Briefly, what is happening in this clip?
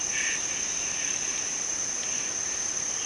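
Chorus of insects in a leafy summer woodland, a steady high-pitched drone that does not let up.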